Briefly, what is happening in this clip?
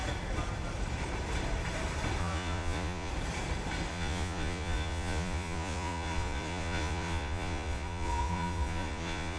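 Covered hopper wagons of a freight train rolling past, a steady rumble of steel wheels on rail. Brief high wheel squeals ring out now and then.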